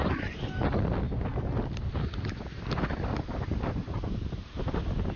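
Strong wind buffeting the microphone in uneven gusts over the rumble of heavy surf breaking on the rocks below.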